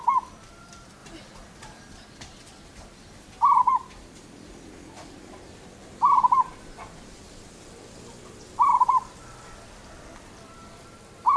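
Zebra dove (perkutut) singing: five short, rolling coo phrases, one about every three seconds.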